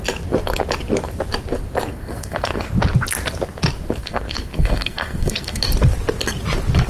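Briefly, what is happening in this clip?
Close-miked eating sounds of a person eating chocolate ice cream from a spoon: a steady run of small wet clicks, chewing and lip smacks.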